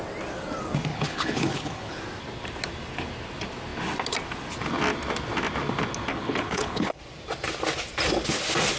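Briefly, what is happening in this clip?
Scattered clicks, knocks and rattles of hands working at a car battery in the engine bay, disconnecting the battery terminal.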